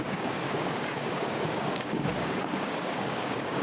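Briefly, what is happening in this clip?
Shallow creek running over rocks: a steady rush of flowing water.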